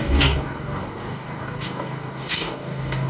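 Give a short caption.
Close-miked eating sounds: chewing and wet mouth clicks with scattered small crunches and snaps as food is picked up by hand.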